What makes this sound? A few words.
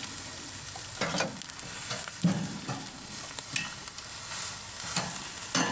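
grilling meat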